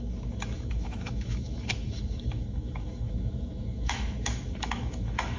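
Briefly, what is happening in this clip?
Light irregular clicks and taps of a new piston and wrist pin being handled and lined up on a Husqvarna 346 XP chainsaw's connecting rod.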